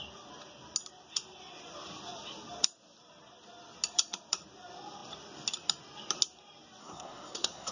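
Metal clinks of a box-end wrench on the diaphragm retaining bolt of a Comet APS 41 diaphragm pump as the bolt is tightened in short turns. There are about a dozen sharp clicks at uneven spacing, the loudest about two and a half seconds in and a quick run of four near the middle.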